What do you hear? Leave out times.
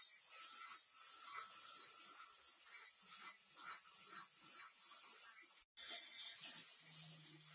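Angle grinder with a flap disc grinding a forged steel piece.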